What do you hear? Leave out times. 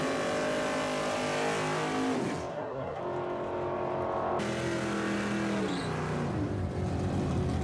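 Plymouth Duster 340 drag car's V8 idles at the water box.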